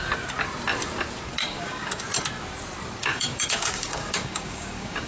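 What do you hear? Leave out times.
Steel hand tools clinking and knocking against a scooter's CVT clutch: a socket wrench and a homemade clutch-holder tool are fitted onto the clutch nut and worked, with scattered sharp metallic clicks.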